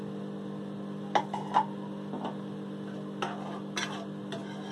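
Steel spoon clinking and scraping against a kadhai as watery onion-tomato masala is stirred, a handful of sharp clinks with the loudest two about one and a half seconds in. A steady low hum runs underneath.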